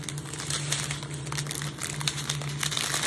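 Thin plastic bags of diamond-painting drills crinkling as a strip of them is handled and shifted, a continuous run of small irregular crackles.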